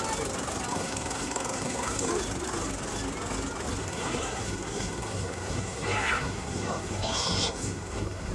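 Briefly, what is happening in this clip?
Crowd of spectators chattering with many overlapping voices over a low, steady engine hum from passing vehicles.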